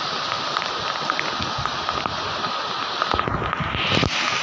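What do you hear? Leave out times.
Steady rushing noise of a flooded river.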